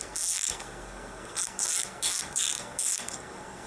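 A sharp pencil point twisted through a small piece of fabric to open an eyelet hole: a series of short scratchy rustles, about six of them, the first soon after the start and the rest close together in the second half.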